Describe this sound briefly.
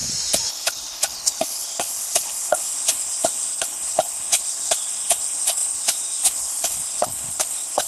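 Wooden pestle pounding in a wooden mortar.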